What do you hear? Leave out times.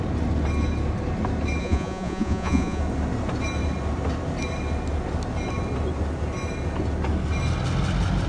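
Illinois Central GP11 diesel locomotive reversing slowly with its caboose.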